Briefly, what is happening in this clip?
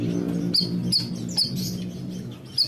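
Caged bayeman (siri-siri) songbird calling energetically.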